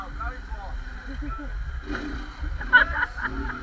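Men's voices calling out over the low, steady running of a small motorcycle engine as the bike rides off.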